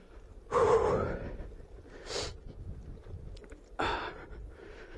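A man breathing hard, three heavy exhalations about a second and a half apart, the first the loudest: winded after a steep hill climb.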